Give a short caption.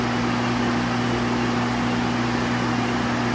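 Steady low electrical hum under an even hiss, as from a running fan or other motor-driven appliance.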